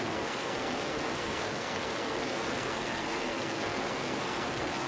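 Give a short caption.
F-14A Tomcat's twin Pratt & Whitney TF30 turbofans at full power on a carrier catapult.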